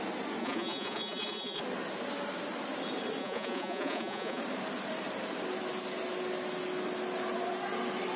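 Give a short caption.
Steady, loud rushing background noise of a railway station platform.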